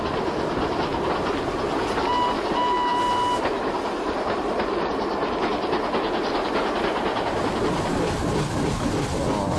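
Steam train running on the rails with a steady rumble, and its whistle blowing twice, a short toot then a longer a half, about two seconds in.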